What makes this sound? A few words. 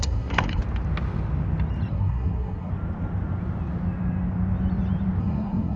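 engine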